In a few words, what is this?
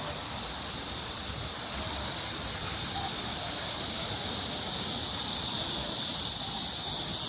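insects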